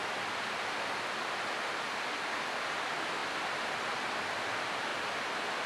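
Steady, even hiss of background noise, with no bell, voice or other sound standing out.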